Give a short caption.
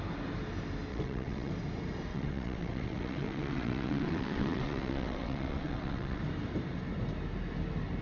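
Slow-moving MARC passenger coaches rolling over a grade crossing, wheels rumbling and clattering steadily.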